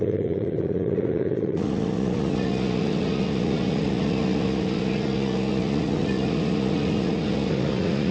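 Single-engine floatplane's engine and propeller at full power on take-off. About one and a half seconds in it switches to the steady drone of the engine heard inside the cabin in flight, which drops slightly in pitch near the end.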